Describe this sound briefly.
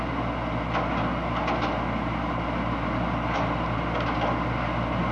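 Slide projector's cooling fan running with a steady low hum and hiss, with scattered faint clicks.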